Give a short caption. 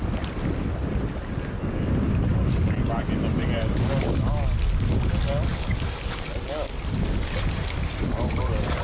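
Wind buffeting the microphone: a heavy, uneven low rumble that rises and falls with the gusts.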